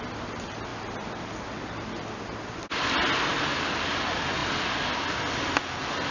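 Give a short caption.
Steady outdoor street ambience, an even hiss of background noise.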